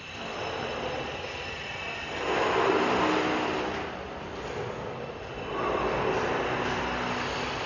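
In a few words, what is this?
background noise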